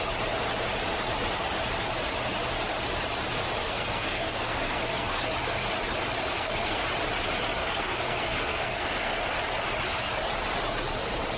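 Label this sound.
waterfall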